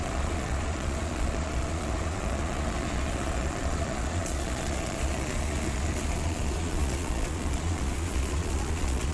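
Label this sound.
ferry engine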